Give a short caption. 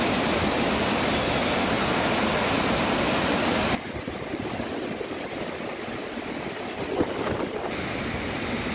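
Swollen Narmada river in flood: a steady rushing of fast water, heard as several field recordings that cut abruptly from one to the next with sudden changes in loudness.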